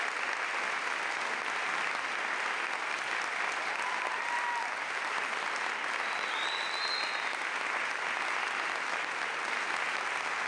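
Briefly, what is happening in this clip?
Audience applauding steadily.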